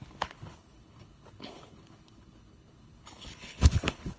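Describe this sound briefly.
A hardcover picture book being handled and its pages turned.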